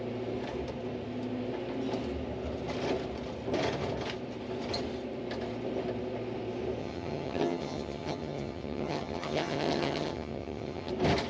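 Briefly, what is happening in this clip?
Hydraulic excavator's diesel engine running steadily under load, with scattered sharp knocks and cracks of the bucket digging into rock and packed soil.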